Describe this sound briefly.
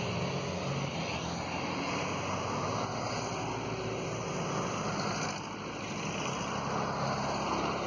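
Classic Volkswagen split-screen Type 2 vans passing one after another, their air-cooled flat-four engines running with a pitch that shifts as each goes by, along with tyre noise and the odd modern car or van.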